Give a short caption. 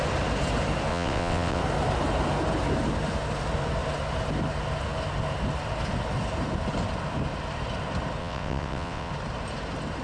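Diesel freight train passing close by: locomotive engines running and hopper cars rumbling over the rails.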